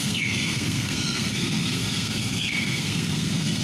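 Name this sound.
outdoor ambience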